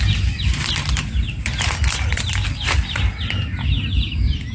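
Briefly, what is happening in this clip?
Footsteps crunching through dry leaf litter and brittle twigs, with many sharp snaps and crackles as brush is pushed aside.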